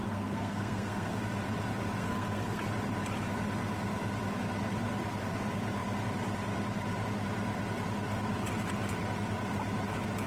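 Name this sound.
mechanical hum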